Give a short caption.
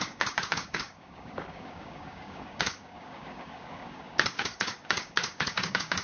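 Pneumatic nail gun driving nails into an MDF speaker-box panel.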